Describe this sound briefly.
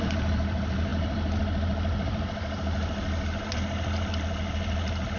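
Mercury outboard motor running steadily as the boat moves along, with a few faint clicks from tackle being handled.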